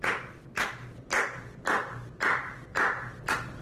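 Hand claps keeping a steady beat, about two a second, each a sharp crack with a short ringing tail.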